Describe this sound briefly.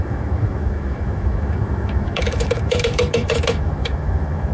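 A small bird's beak tapping rapidly on a pickup's side mirror and window glass, pecking at its own reflection.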